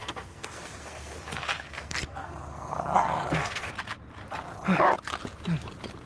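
Dog-like growls in a few short bursts, the loudest about four and a half seconds in.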